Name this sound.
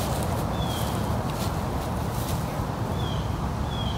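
bird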